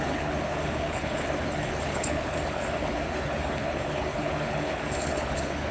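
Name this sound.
dog tags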